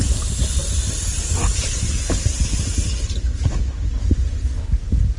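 Water running with a steady hiss that stops about three seconds in, over light knocks and bumps of a plastic tub being handled.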